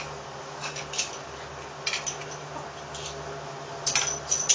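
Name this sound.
metal parts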